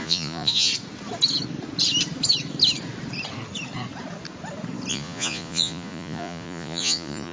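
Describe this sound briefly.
Many short, high-pitched chirps and squeaks, each sweeping downward, coming in quick clusters of several at a time over a steady low background hum.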